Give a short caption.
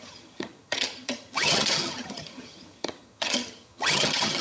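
Honda EU2000i inverter generator being pull-started with its recoil starter: three pulls, each preceded by a short tug, the engine whirring over briefly on each pull without firing. The engine fails to start.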